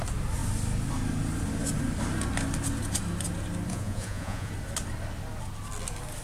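Light clicks and rustles of a cardboard pull-tab board book being handled, its page smoothed and a pull tab gripped, over a steady low background rumble.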